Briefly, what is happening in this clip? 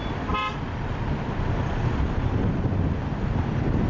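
Vehicle driving on a rough dirt road, heard from inside the cabin: a steady rumble of engine and tyres.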